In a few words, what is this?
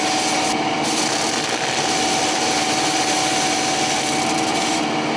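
belt sander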